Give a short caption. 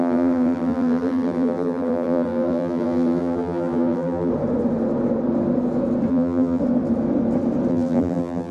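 Class 91 electric locomotive pulling its train out of the platform: a steady electric hum.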